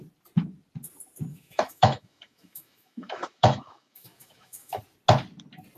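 Irregular knocks, clicks and thumps, about eight of them, from things being handled on a desk close to a microphone.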